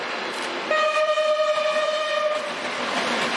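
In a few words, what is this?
diesel train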